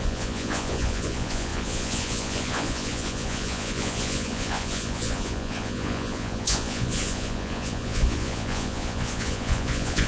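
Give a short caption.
Light rustling and scattered soft taps as a Sphynx kitten paws at a string-and-ball wand toy on a cloth-covered surface.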